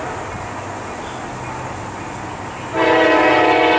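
Diesel freight locomotive's air horn sounding as the train approaches. The end of a short blast comes right at the start, then a long, loud blast begins about three seconds in, a steady chord of several notes.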